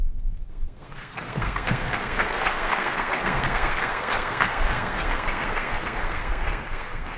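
Concert audience applauding at the end of the piece: after a low rumble, the clapping swells in about a second in and then holds steady.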